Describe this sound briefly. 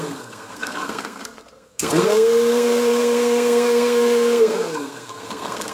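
Kenstar mixer grinder with a steel jar grinding coconut and cashews to a paste, its motor running with a steady whine.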